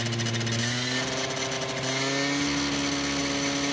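Freshly rebuilt Gilera Runner two-stroke scooter engine running on test, a steady buzzing note whose pitch climbs slightly after about a second.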